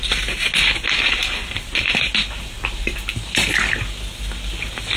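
Several irregular sharp clicks and knocks with some rustling, the loudest about a second in.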